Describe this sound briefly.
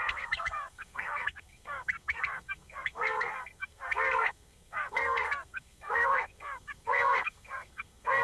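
Quail giving its 'wong wong' call.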